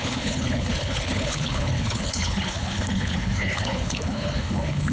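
Whisked eggs being poured from a bowl into a cast-iron camp Dutch oven, a faint trickle and pour, with a few faint ticks over a low steady rumble.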